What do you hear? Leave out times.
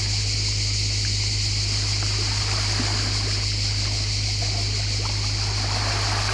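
Beach ambience: a steady high hiss over a constant low hum.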